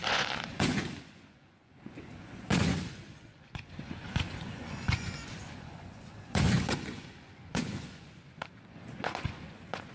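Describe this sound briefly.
Aerial fireworks shells bursting one after another, each sharp bang trailing off in a rolling echo, with quick runs of smaller pops in between.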